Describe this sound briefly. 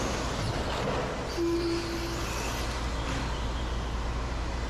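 Electric RC stadium trucks running on an indoor dirt track under a steady rush of background noise.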